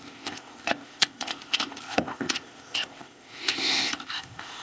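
Irregular metal clicks and taps of drum-brake shoes and their return spring being worked by hand on the backplate, with a short scrape about three and a half seconds in.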